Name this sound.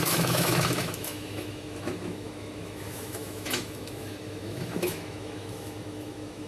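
sewing machine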